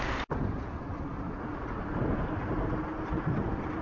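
Steady rumble of wheels rolling fast along pavement, with wind on the microphone; the sound cuts out for an instant about half a second in, then a faint steady hum joins the rumble.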